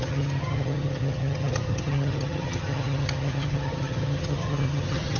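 Scattered light clicks and ticks of a smartphone's plastic frame and parts being handled and pried apart by hand, over a steady low hum.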